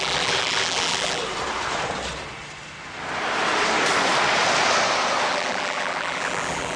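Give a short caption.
Semi trucks passing at highway speed, their tyre and engine noise swelling in two pass-bys.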